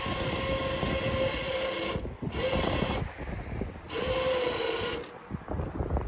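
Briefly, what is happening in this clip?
Crane winch hoisting a shopping cart up out of the creek on its cable, the motor running with a steady whine and stopping briefly a few times as the lift is worked in spurts.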